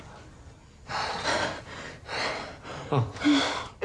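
A person breathing heavily in a run of audible breaths, with a short voiced gasp falling in pitch about three seconds in.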